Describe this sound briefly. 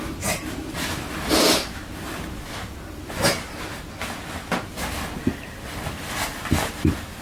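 Loose toilet paper rustling and crinkling in irregular bursts as kittens pounce on it and wrestle in it.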